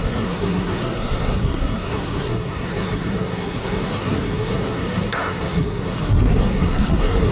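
Steady low room hum, like ventilation, with a few low thumps and rustles of movement on a clip-on microphone and one sharp click a little past halfway; the loudest thump comes at the very end.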